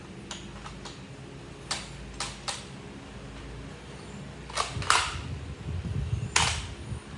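Sharp plastic clicks and clacks of a Nerf Elite 2.0 foam-dart blaster being handled and reloaded, with a few louder clacks past the middle.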